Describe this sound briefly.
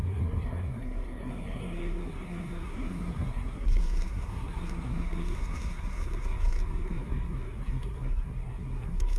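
Peugeot 208 GTi's turbocharged 1.6-litre four-cylinder engine heard from inside the cabin at track speed, over a steady low rumble of tyre and road noise.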